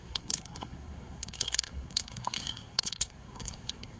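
Loose pearls clicking against one another in a cupped hand and against the mussel shell as they are picked out, a run of about a dozen sharp, irregular clicks.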